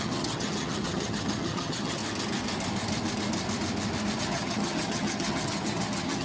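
Rice milling machine running steadily under load, with grain streaming through it and out of the chute. It makes a constant mechanical hum with a fast, even rattle over it.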